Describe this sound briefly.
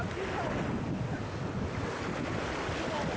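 Small sea waves washing at the shoreline, with wind buffeting the microphone.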